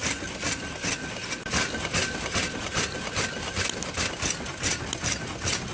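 Bolt-head hex forming machine running, a steady mechanical clatter of strokes repeating about three times a second. Two sharper metallic clicks stand out about three and a half and four and a half seconds in.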